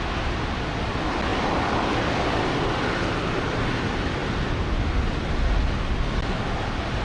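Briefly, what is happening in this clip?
NASA RS-25 liquid-hydrogen/liquid-oxygen rocket engine running in a ground hot-fire test.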